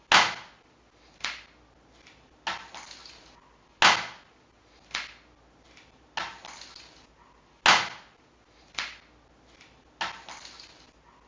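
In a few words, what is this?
clicks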